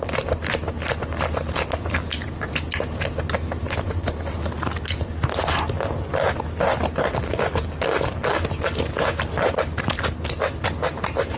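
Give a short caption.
Close-miked mukbang eating sounds: wet chewing, biting and smacking of saucy spicy braised chicken and rice, in many short clicks.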